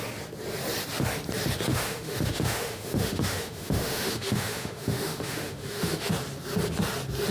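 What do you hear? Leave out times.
Whiteboard duster scrubbing marker off a whiteboard in quick, irregular back-and-forth strokes, with small knocks of the duster against the board.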